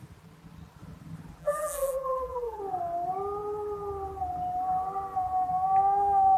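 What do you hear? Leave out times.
Cat meowing.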